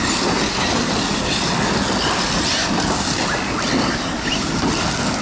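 Large-scale electric RC cars racing on a dirt track, their motors whining up and down in pitch over tyre and dirt noise.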